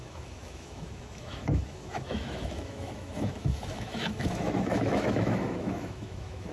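Large plastic trash cans being moved and bumped: a loud knock about one and a half seconds in, a few lighter knocks, then a scraping rumble for about two seconds as a can is dragged over the ground.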